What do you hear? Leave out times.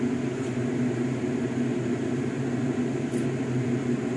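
Steady, even hum of a fan motor, with a low drone and a few faint clicks.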